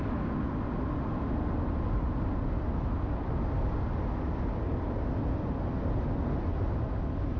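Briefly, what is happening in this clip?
Jeep Renegade being driven: steady engine and road noise with no change in pace.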